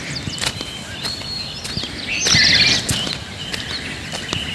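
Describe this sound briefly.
A songbird singing a repeated phrase: a short level whistle.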